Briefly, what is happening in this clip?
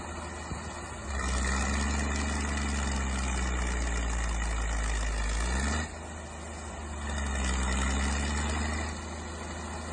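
Crawler dozer engine working under load, its pitch sagging and picking back up several times as it is throttled up and eased off, louder in stretches.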